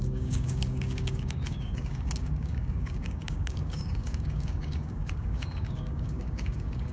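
A squirrel gnawing at a nut in its shell: scattered small, crisp clicks and scrapes at an uneven pace over a faint low hum.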